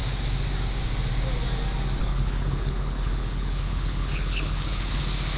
厚石群礁, Liuqiu Township - On the coast
Traffic Sound, On the coast, Sound of the waves, Birds singing
Pingtung County, Taiwan, 2 November 2014